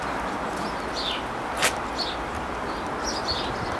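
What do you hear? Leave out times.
Small birds chirping in many short, high notes, scattered irregularly over steady background noise.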